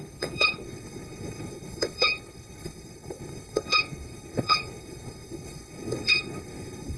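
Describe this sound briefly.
Cellpro Powerlab 8 battery charger beeping as its front-panel buttons are pressed to set up a cell discharge. There are about a dozen short high beeps at uneven intervals, each with a light click of the button.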